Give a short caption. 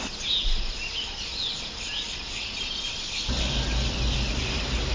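Outdoor ambience of small birds chirping repeatedly over a steady, high insect drone.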